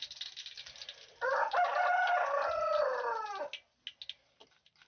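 A rooster crowing once, a single long call of about two seconds starting about one and a half seconds in and falling in pitch at the end. Faint light clicks before and after it.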